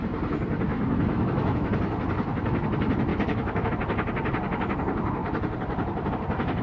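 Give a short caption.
Vale of Rheidol 2-6-2T narrow-gauge steam tank locomotive working a train of coaches, its exhaust beats going steadily, with the coaches rolling along behind.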